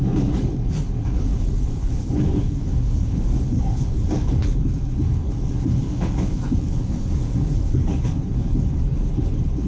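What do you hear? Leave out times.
Electric train running steadily along the track, heard from inside the front of the train: a continuous rumble of wheels and running gear, with irregular sharp clacks of the wheels over rail joints.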